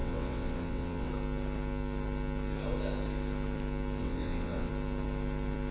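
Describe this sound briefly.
Steady electrical mains hum with a stack of overtones.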